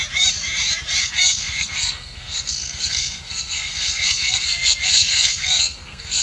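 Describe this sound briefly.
A dense, steady, high-pitched chorus of calling animals, pulsing rapidly throughout.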